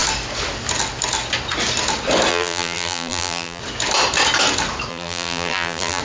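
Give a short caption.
Scattered light clicks and clinks from handling and movement.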